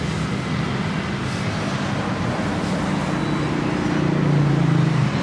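Steady street traffic noise with engines running, one engine growing louder about four seconds in.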